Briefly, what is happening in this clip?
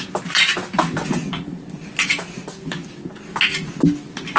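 Steel drywall taping knife scraping and spreading joint compound along a drywall corner.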